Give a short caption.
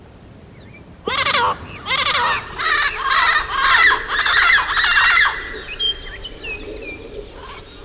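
An animal calling over and over.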